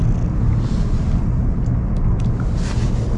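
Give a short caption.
Cat purring steadily while being stroked on the head.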